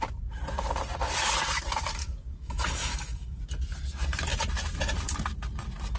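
Small cardboard and paper packaging of drone accessories being handled and opened: rustling, scraping and light clicks, with a sharper click about two and a half seconds in, over a low steady hum.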